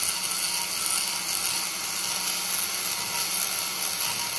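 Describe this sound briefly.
High-speed straight die grinder with a single-cut burr grinding metal out of a cylinder-head port bowl, a steady high-pitched whine that runs without a break. The cut is roughing out the port to correct core shift.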